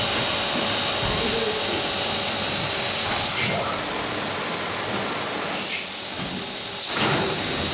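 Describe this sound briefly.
Illig UA150 vacuum forming machine running: a loud, steady rush of air and hiss.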